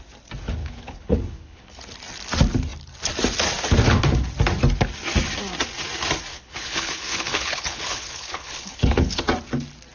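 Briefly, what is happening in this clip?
Cling film being stretched and crinkled tight over a bowl: irregular bursts of rustling and crackling with a few knocks.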